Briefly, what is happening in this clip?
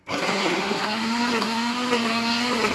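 Countertop blender chopping bread into crumbs, run in pulses.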